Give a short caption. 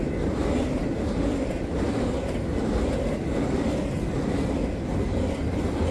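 Freight train passing close by at speed: the trailing GE diesel-electric locomotives rumble past first.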